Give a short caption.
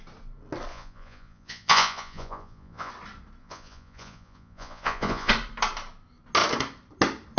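Metal Upper Deck hockey card tins being opened and handled: irregular sharp clanks and knocks as lids come off and tins are set down on a glass counter, with card packs pulled out and stacked.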